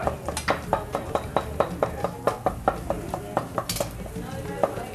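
Steel cleaver chopping grilled carne asada on a thick wooden chopping block: a rapid, steady run of sharp chops, about four or five a second, each with a short metallic ring.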